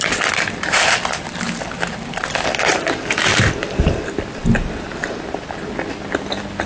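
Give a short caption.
A person biting into and chewing crisp food close to the microphone.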